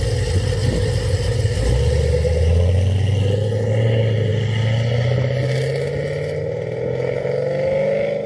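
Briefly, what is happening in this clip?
Car engines running.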